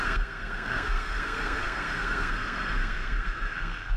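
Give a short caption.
Motocross bike's engine heard from on board while racing, its revs rising and falling through the corners and straights, with short dips where the throttle is shut off.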